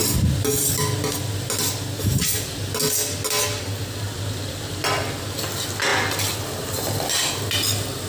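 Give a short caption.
A spatula stirring and scraping crumbled boiled potatoes into frying spice masala in a nonstick kadhai, with many irregular clicks and scrapes against the pan and a light sizzle. A steady low hum runs underneath.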